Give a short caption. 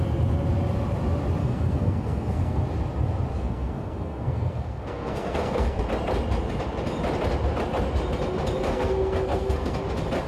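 Train running past on the rails, its wheels clacking rapidly over rail joints with a faint whine from its drive.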